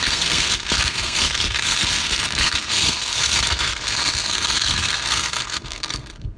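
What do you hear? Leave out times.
Small letter tiles rustling and rattling as they are handled and shaken for casting.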